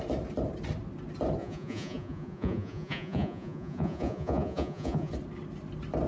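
A metal spoon knocking and scraping against a ceramic mixing bowl while icing is stirred, in irregular strokes about two or three a second.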